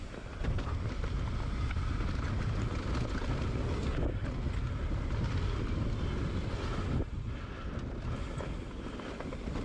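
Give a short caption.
Mountain bike rolling down a dirt singletrack trail: wind rushing over the action camera's microphone, with the tyres and bike rattling over the uneven ground.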